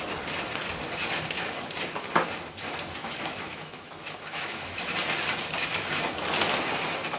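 Thunderstorm rain falling steadily, with one sharp tap about two and a half seconds in, and a pigeon cooing close by.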